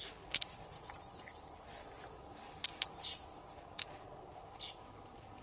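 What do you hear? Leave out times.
Pearls clicking against one another as they are picked out of an opened freshwater mussel and dropped into a handful of pearls: about two dozen sharp clicks at irregular intervals. A steady high-pitched whine runs underneath.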